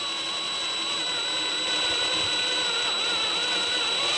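Cordless drill running at low speed, a 3/16-inch high-speed-steel bit cutting into thick steel bar stock wetted with cutting oil, with the bit close to breaking through. The motor gives a steady high-pitched whine, with a lower tone that wavers slightly under load.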